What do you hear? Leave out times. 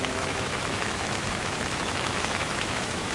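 Heavy downpour of rain falling steadily, an even, unbroken hiss of drops.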